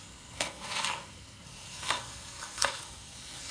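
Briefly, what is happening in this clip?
Kitchen knife slicing a vegetable on a wooden chopping board: about a dozen sharp knocks of the blade meeting the board, at uneven intervals.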